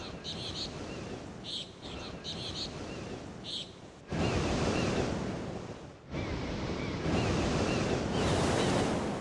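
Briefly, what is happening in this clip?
Birds chirping in quick repeated calls, with the rush of ocean surf building beneath them.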